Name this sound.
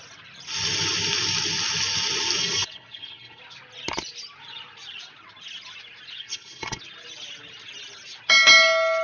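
birds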